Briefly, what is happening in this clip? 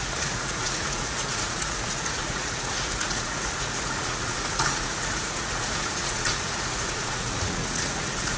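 Hailstorm: a steady hiss of heavy rain and hail coming down, with scattered sharp ticks of stones striking hard surfaces.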